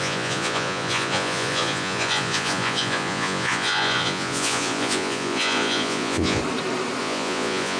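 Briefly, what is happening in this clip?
Light irregular clicks and clacks of small hard toy pieces, a toddler sliding beads along a wire bead-maze toy.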